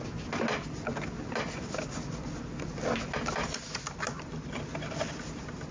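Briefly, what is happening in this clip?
Scattered light clicks and knocks of DDR3 SO-DIMM RAM modules being pushed into the memory slots of a 2009 iMac and of fingers on its aluminium case, over a low steady hum.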